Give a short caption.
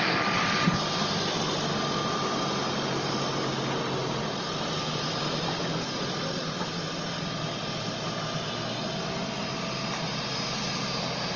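Twin Otter's two PT6A turboprop engines running steadily with a constant whine, slowly fading as the aircraft taxis away.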